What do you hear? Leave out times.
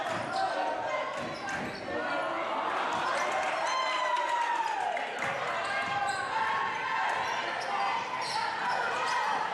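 A basketball being dribbled on a gym's hardwood floor, among the voices of players and spectators, echoing in a large hall.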